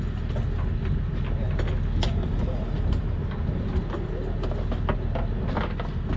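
Steady low hum of a fishing boat's engine running, with wind noise on the microphone. Many short clicks and knocks are scattered through it.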